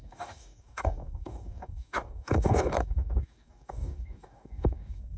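Handling noise from a phone being moved about: irregular knocks, rustles and low rumbling, with a louder scuffle about two and a half seconds in and a sharp click near the end.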